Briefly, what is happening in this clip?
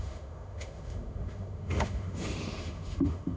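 Knocks and clunks of a white deck hatch lid being lifted open on an aluminum boat.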